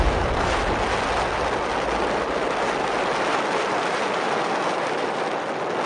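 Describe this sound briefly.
Wind rushing over the microphone with wind-driven sea and waves behind it, a steady rush of noise.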